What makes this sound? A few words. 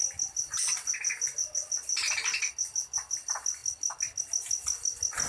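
cricket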